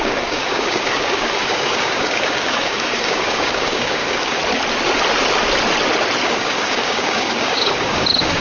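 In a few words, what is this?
running water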